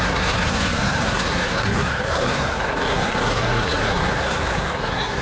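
Vehicle engine idling, a faint, steady low hum.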